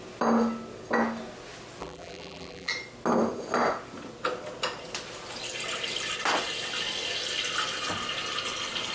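A glass pitcher knocking and clinking against the sink a few times, five sharp knocks with a short ring, then from about halfway through a steady stream of water from a filtered-water tap running into the glass pitcher as it fills.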